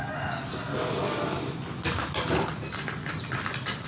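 Snap-off utility knife blade scraping along a clear plastic blister pack. About two seconds in there is a sharp snap, then crackling clicks as the stiff plastic is pried apart by hand.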